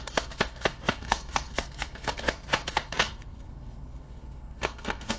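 A deck of tarot cards being shuffled by hand: a quick run of card clicks and flutters. The shuffling breaks off for about a second and a half near the end, then starts again.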